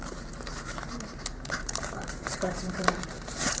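Foil and paper packaging crinkling and tearing as the layered wrapper of a trading card pack is peeled open by hand, with many small crackles throughout.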